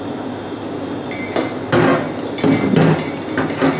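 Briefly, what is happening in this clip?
A metal ladle clinking and knocking against a glass clip-top jar and other kitchenware: a quiet stretch.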